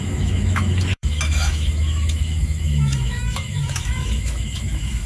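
Metal spoons clinking and scraping against ceramic bowls as people eat, a few scattered clicks over a low steady rumble.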